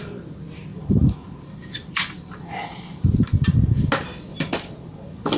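Handling of a plastic phone holder with a copper sheet taped to its back: low rubbing and shuffling as it is moved and set down, with three sharp plastic clicks and knocks spread through.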